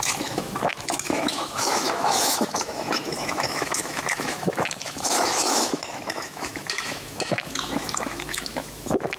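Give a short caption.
Close-miked eating: chewing and mouth noises as food is shoveled in, with chopsticks scraping and clicking against a stainless steel bowl, in a dense irregular run of small clicks and rustles.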